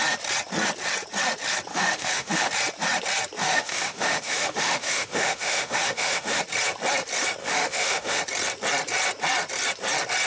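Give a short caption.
Hand saw cutting through green bamboo with rapid back-and-forth strokes.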